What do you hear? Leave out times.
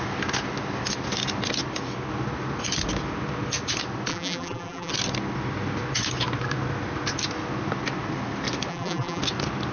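Hand ratchet wrench clicking in quick runs of sharp metallic clicks as it is swung back and forth tightening a nut.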